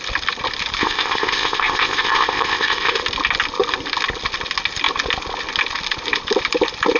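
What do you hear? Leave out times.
Underwater sound of the sea picked up by a submerged camera: a constant scatter of sharp clicks and crackles.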